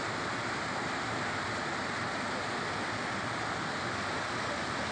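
Steady rushing of the pumped sheet of water pouring up the ramp of a sheet-wave surf simulator.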